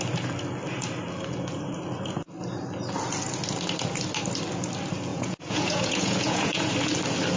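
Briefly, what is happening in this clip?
Urad dal vadai deep-frying in hot oil in a kadai.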